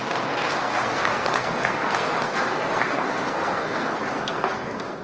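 Large audience applauding, a dense patter of many hands clapping that dies away over the last second or so.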